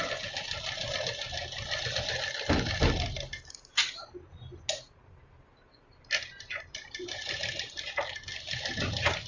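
Sewing machine stitching canvas interfacing onto cotton blouse lining along the neck facing. It runs for about four seconds, stops for about two seconds with a few clicks, then runs again.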